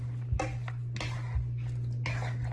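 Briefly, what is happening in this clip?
Wooden spatula stirring raw chicken pieces in a metal wok, with about half a dozen irregular scrapes and knocks against the pan, over a steady low hum.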